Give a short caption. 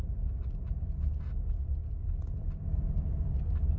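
Steady low rumble of an outdoor industrial work site picked up by a phone.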